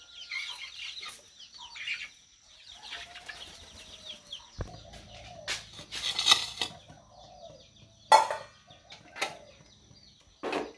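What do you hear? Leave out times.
Chickens clucking in short repeated calls.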